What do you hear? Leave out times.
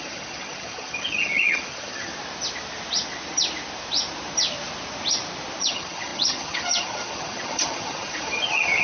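Wild birds calling.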